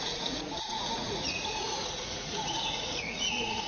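A few short bird chirps, some falling in pitch, over a steady background hum.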